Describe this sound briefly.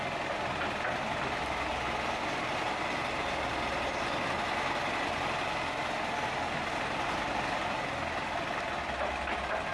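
Diesel engine of a light cargo truck running as the truck moves slowly, a steady clattering.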